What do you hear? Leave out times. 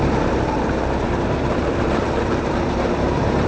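Onboard sound of a drift kart running: a steady, loud mechanical noise with a faint hum, unbroken throughout.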